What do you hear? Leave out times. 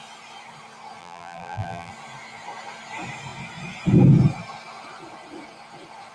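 Handheld hair dryer blowing on wet black paint to dry it.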